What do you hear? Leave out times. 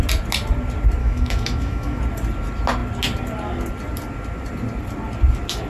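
Irregular small clicks and taps of a wristwatch being handled.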